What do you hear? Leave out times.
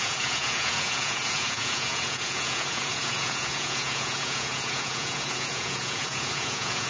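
Stuffed squid frying in hot oil in a pan, a steady sizzle.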